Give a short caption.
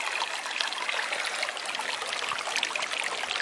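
Stream water running and trickling over rocks and pebbles, a steady rush.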